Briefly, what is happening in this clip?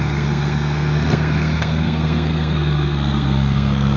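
Kubota M6040SU tractor's diesel engine running steadily as the tractor works a flooded paddy, growing gradually louder as it draws near.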